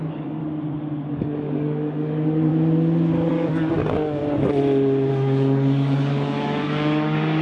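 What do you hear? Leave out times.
Racing car engine running hard and growing louder.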